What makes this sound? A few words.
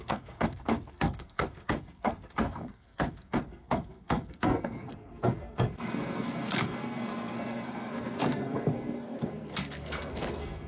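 hammer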